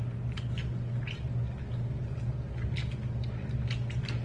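Eating sounds close to the microphone: chewing and mouth smacks with scattered light clicks, over a steady low hum.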